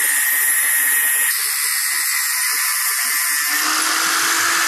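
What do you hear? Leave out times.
Electric angle grinder running with its disc grinding flat metal bar stock: a steady, loud hiss of abrasive on metal over the motor's whine.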